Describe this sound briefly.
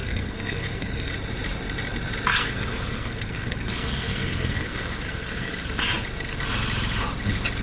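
Steady low hum of a car interior.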